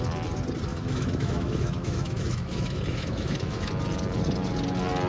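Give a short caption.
Republic P-47 Thunderbolt's Pratt & Whitney R-2800 radial piston engine running as the fighter taxis past close by, its propeller note sweeping in pitch as it goes by. After a few abrupt cuts and a quieter stretch.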